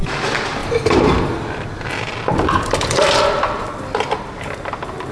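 A few light clicks and clinks of a ceramic lid on a clay pot, as the lid is handled and lifted off the pot of cooking rice porridge. A faint steady hiss runs under them.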